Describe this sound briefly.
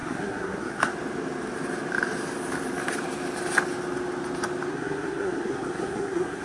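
Yearbook pages being handled and turned.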